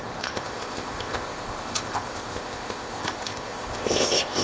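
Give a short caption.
Metal spoon clicking and scraping against a plastic container of noodle soup.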